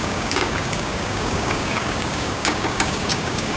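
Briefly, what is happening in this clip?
Light, irregular plastic clicks and taps from an Activity Turn Around cat treat toy as a cat bites and turns its treat tube on the rod.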